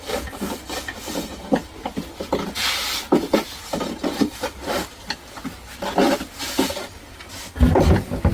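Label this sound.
pigeon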